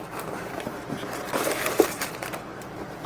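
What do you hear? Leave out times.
Cardboard Lego set box being opened.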